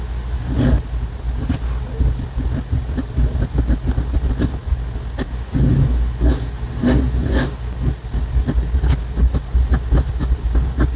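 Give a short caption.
Flexible FA nib of a Pilot Custom 912 fountain pen scratching faintly across paper while writing, in irregular small scrapes and ticks as strokes start and stop.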